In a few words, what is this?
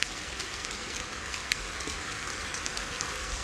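waves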